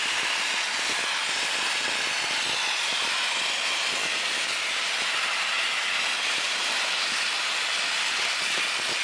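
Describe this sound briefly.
Dry ice blasting gun spraying a jet of compressed air and dry ice pellets to clean grime off machine parts: a steady, even hiss with no breaks.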